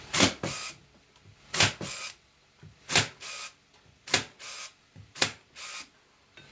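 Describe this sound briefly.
Corded electric staple gun firing staples through wire mesh into a wooden frame.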